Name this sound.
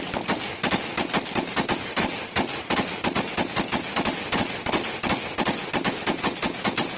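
rifle gunfire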